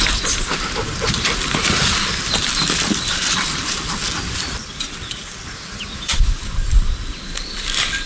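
Digging with a long-handled spade in soft, rain-soaked soil: scattered scrapes and scuffs, and one sharp knock a little past the middle.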